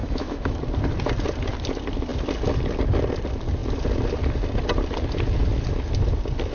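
Mountain bike riding over a bumpy grass track: wind buffeting the action-camera microphone as a steady rumble, with frequent short clicks and rattles from the bike.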